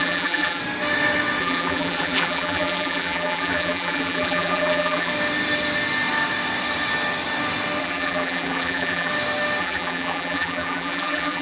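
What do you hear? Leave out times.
Multi-spindle CNC tenoning machine running, its router spindles cutting tenons in wooden chair parts: a loud, steady mix of several constant tones over a broad cutting hiss.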